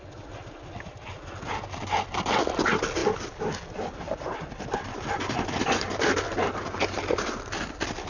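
Dog panting close by, with irregular crunching steps in snow.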